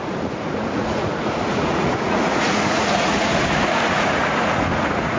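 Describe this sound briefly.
Heavy hurricane-driven surf breaking and rushing ashore, mixed with strong wind buffeting the microphone.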